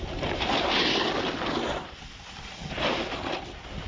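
Snowboard sliding over snow, with two swells of hissing scrape as the board carves, the first about half a second in and the second around three seconds in, over a steady low wind rumble on the microphone.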